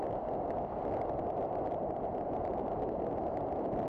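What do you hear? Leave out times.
Steady rush of wind and rolling noise on a bicycle-mounted camera's microphone while riding, with faint scattered ticks and rattles.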